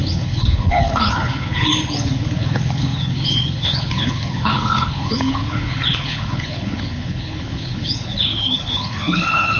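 Birds chirping in short, scattered calls, some sliding up or down in pitch, over a low steady hum.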